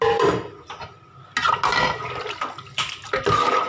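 Water and milk poured into a large aluminium pot of mutton biryani masala, splashing in a few pours: a short one just after the start, then longer ones from about halfway through.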